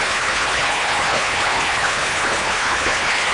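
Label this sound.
applause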